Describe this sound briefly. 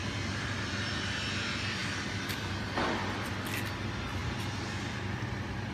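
A steady low mechanical hum with an even background noise, from a machine that cannot be identified, with a few faint soft rustles as raw turkey necks are lifted out of a plastic-wrapped foam tray.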